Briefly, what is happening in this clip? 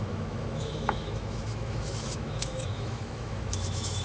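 Light clicks and scraping of a small metal hand tool and a phone motherboard being handled, in a few short clusters, over a steady low hum.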